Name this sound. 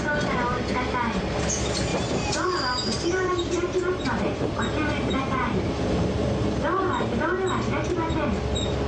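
train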